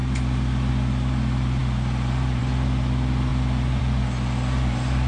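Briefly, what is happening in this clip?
Kubota LX2610 compact tractor's three-cylinder diesel engine running steadily while it works its front loader with gravel.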